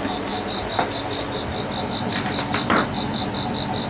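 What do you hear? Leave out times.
Singing insects trilling without a break at night.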